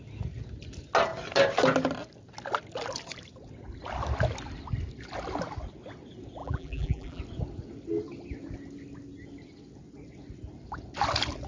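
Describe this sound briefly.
Pond water splashing, trickling and dripping as hands lift bottle traps and a fish out of the water.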